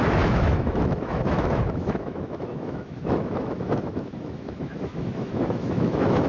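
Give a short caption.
Wind blowing across the microphone.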